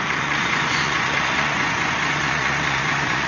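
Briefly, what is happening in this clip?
JCB backhoe loader's diesel engine running steadily while the machine works broken road asphalt.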